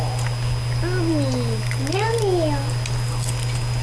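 A person humming two drawn-out singsong "mmm" notes, the first sliding down in pitch and the second rising then falling, over a steady low hum.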